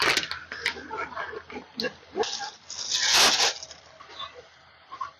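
Udon noodles dropped from a plastic packet into broth at a rolling boil in a wide camping griddle pan, then stirred with chopsticks. The broth bubbles and spatters, plastic crinkles at the start, and a loud hissing burst of boiling comes about two and a half seconds in.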